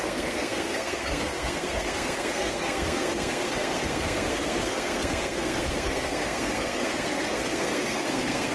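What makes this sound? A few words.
river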